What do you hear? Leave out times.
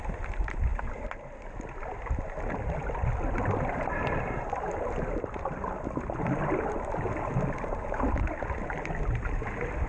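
Muffled underwater sound picked up by a camera held below the surface.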